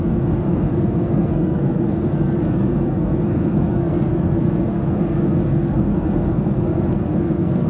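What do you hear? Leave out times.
Cabin noise inside a Boeing 737-800 in flight: its CFM56-7B jet engines and the airflow over the fuselage make a steady low drone.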